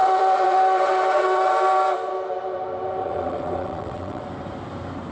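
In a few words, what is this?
steam whistle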